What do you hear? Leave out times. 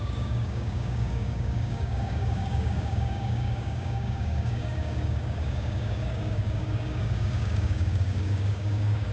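Twin Pratt & Whitney R-1830 Twin Wasp radial engines of a Consolidated PBY Catalina flying boat running at taxi power, a steady low drone.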